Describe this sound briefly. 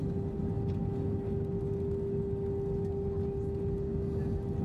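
Airbus A319 cabin noise on the landing roll: the jet engines and airflow make a steady rumble and hiss with held engine tones.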